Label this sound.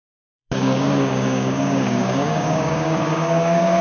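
jet ski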